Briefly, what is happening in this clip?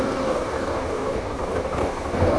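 BMW G 650 GS Sertao's single-cylinder engine running steadily at low revs as the motorcycle is ridden slowly.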